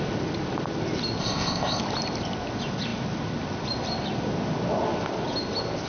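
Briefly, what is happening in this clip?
A hooked pike thrashing at the water's surface.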